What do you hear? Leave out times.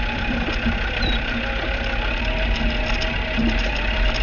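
Land Rover Discovery TD5's five-cylinder turbodiesel running at low revs as the 4x4 crawls over loose rock, with occasional knocks of stones under the tyres.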